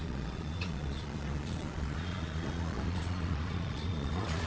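Steady low rumble of road traffic, with a few faint clinks of steel utensils.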